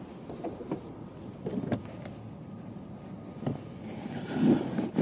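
Handling noise inside a car's cabin: scattered small clicks and knocks as someone moves about and handles the controls by the gear lever, growing louder with rustling and thumps near the end.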